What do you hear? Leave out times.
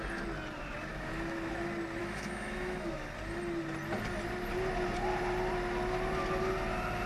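Komatsu WA40 mini wheel loader's diesel engine running steadily while the loader pushes snow, heard from inside the cab.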